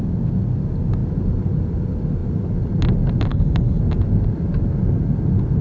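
Car driving, heard from inside the cabin: a steady low rumble of engine and road noise, with a short run of irregular sharp clicks about two and a half to four and a half seconds in.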